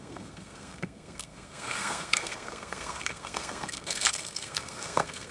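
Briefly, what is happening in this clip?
Fatwood shavings on a bed of bark catching alight from a ferro rod spark and burning up.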